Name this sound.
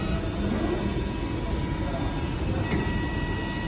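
press brake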